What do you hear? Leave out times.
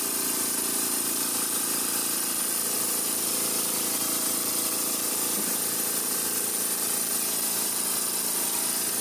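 Small homemade steam engine running at speed off a home-built boiler.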